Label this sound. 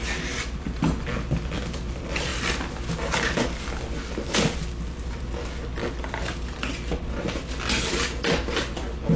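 card box tin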